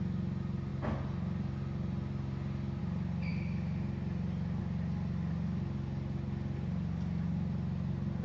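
Kia Forte Koup 2.0's four-cylinder engine idling steadily through an aftermarket exhaust, a low, even exhaust note with no revving.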